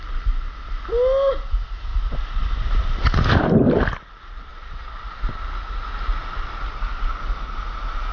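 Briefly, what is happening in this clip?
Water rushing and sloshing on a water slide ride, heard from a camera riding along.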